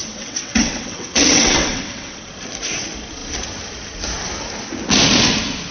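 Two heavy thuds of an aikido partner's body hitting the tatami mats in breakfalls as he is thrown, about a second in and again near the end, each echoing in the large hall. Lighter thumps of bare feet stepping on the mat come between them.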